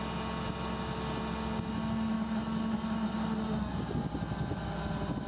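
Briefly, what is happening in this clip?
John Deere 644D wheel loader's diesel engine running.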